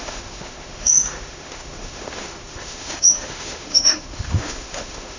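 Footsteps swishing through tall wet grass and weeds, broken by four short high-pitched chirps: one about a second in, one near the middle, then two in quick succession.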